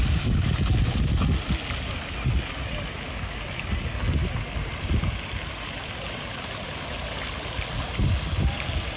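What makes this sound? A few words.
fountain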